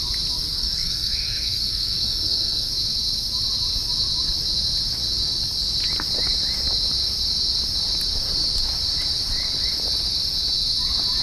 Morning in the mountains, birds sound, Cicadas sound
Puli Township, 水上巷28號